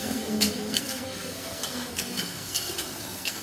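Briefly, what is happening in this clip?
Metal spatulas clacking and scraping on a flat-top griddle, about a dozen irregular sharp clicks, over a steady sizzle of noodles and vegetables frying on the hot steel.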